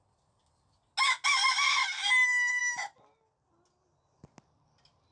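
Sebright bantam rooster crowing once, about half a second in: a crow of roughly two seconds with a short break after its first note, ending on a held note. Two faint clicks follow about a second later.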